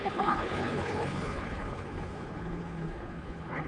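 City street ambience: car traffic running along the road, with a person's voice in the first second and a brief tone near the end.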